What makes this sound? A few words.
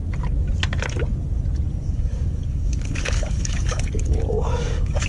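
water splashing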